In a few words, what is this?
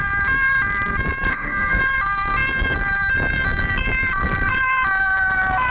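ambulance siren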